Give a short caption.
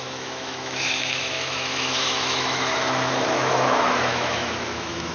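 Food sizzling and frying in a pan, with occasional light clicks and knocks.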